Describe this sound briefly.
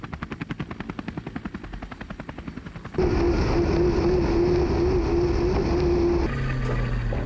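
Dakar rally car's engine running hard in several short clips joined by abrupt cuts, its pitch climbing and dropping as it accelerates through the gears.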